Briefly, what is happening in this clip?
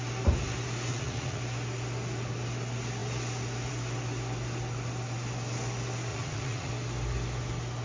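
Rug-cleaning machinery running steadily: a low motor hum under an even rushing hiss.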